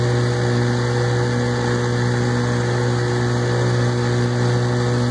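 1957 Elgin 7.5 hp two-stroke outboard motor running steadily at full throttle under load, smooth and even.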